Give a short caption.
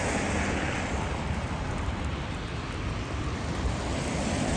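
Vehicles passing one after another on a snowy city street.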